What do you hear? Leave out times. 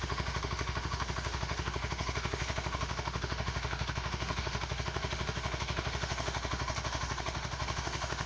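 Engine of a small crawler rotary tiller running steadily under load with an even low pulse while the rotor works the ground.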